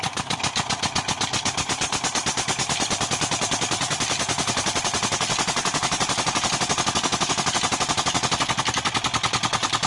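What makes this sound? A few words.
diesel engine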